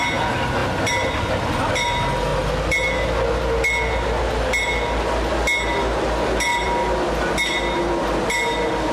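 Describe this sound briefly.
GE 44-ton diesel locomotive pulling passenger coaches into a station.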